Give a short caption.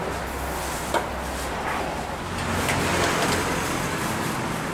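Road traffic rumbling steadily.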